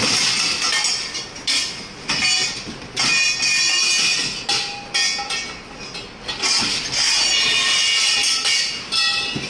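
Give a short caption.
Chrome-plated steel tubes of a baby spring cot frame clanking and clinking against each other and on a tiled floor as they are taken out of their cardboard box, with cardboard scraping and rustling between the knocks. Some strikes leave a short metallic ring.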